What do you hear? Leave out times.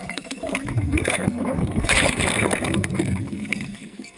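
Scuba divers' exhaled air bubbles rushing and gurgling underwater.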